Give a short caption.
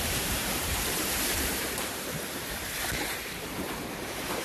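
Small lake waves lapping on a gravel shore, with wind buffeting the microphone, and a few brief sharp sounds scattered through.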